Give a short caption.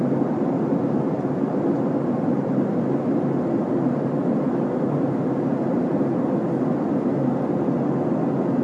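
Steady jet-airliner cabin noise on the upper deck of a Boeing 747-400 in flight: an even, unchanging rush with a low drone and a faint steady tone above it.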